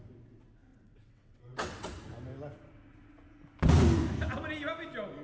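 A boxing-arcade punch-ball machine being struck: a thud about one and a half seconds in, then a much harder, louder blow to the pad about three and a half seconds in, with voices reacting right after.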